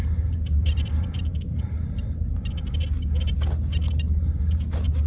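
Steady low rumble of wind on the microphone, with light scraping and a scatter of small clicks as dirt is rubbed off a small metal token held in the hand.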